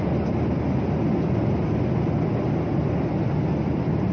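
Steady low cabin noise of an airliner in flight, the even rush of engines and airflow heard from a passenger seat.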